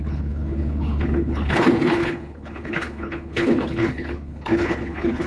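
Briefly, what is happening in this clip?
Mini excavator's diesel engine running steadily under hydraulic load as its bucket digs, with repeated sharp knocks and scrapes of the steel bucket against broken concrete, rock and soil.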